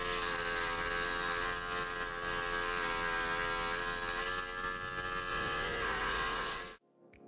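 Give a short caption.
Electric microneedling pen buzzing steadily as it is moved over the skin, its pitch wavering slightly.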